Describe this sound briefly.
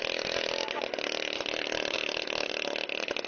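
Small petrol engine of a homemade helicopter running steadily, driving its overhead rotor.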